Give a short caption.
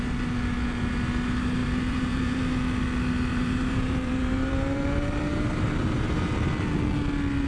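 Sport bike engine running at a steady cruise under heavy wind rush on the microphone.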